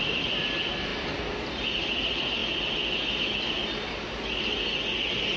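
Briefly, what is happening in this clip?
Steady machine noise from a laser cladding machine depositing metal powder.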